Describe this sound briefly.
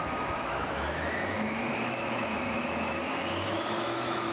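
Holden VF Commodore SS-V Redline's 6-litre V8, fitted with a mild cat-back exhaust, on a chassis dyno power run.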